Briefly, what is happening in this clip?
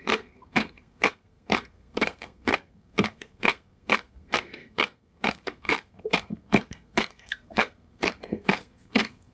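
Close-miked mouth chewing a mouthful of small fish roe.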